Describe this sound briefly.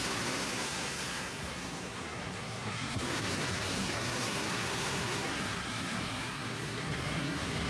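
Small sea waves breaking and washing up a pebble beach.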